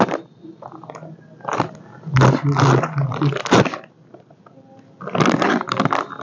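Plastic protein-powder pouch being handled and opened at its zip top, rustling and crinkling in several bursts.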